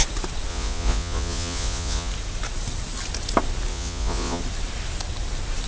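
Small puppies' paws scrabbling and scratching about, heard as light, scattered taps and scrapes.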